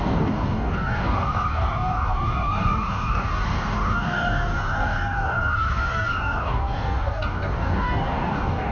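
Several roller coaster riders screaming in long, held cries that overlap at different pitches, over a steady low rumble of the coaster train on its track and wind buffeting the camera microphone.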